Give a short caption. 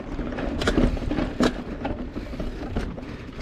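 Mountain bike rolling down a rocky trail: the frame, chain and parts rattle and click over a steady low rumble of tyres on rock.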